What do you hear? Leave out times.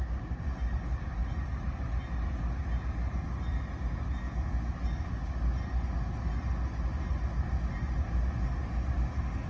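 Diesel locomotives running with a steady low rumble that grows louder as a locomotive-hauled train approaches and draws close.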